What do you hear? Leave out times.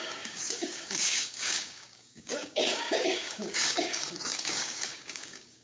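Wrapping paper rustling and tearing as a child strips it off a gift box, under indistinct voices.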